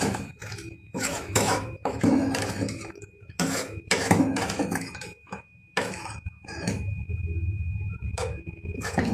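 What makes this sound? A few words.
spoon and pot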